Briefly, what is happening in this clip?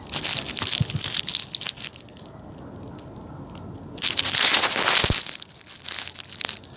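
Grass crackling and rustling right against the microphone in irregular bursts.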